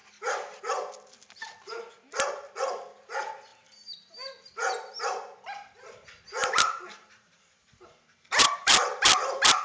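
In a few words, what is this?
dog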